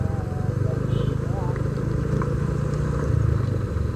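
Honda Vario 125 scooter's single-cylinder engine running steadily at low speed while riding along a rough dirt track, a low, even engine note.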